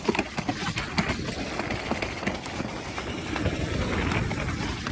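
Alpine slide sled running fast down its track: a steady rolling rumble and rattle, with scattered sharp knocks that come thickest in the first second and a half.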